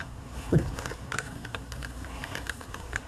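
Light clicks and handling noises as a multimeter and its test leads are picked up and moved off a workbench, with one louder knock a little over half a second in.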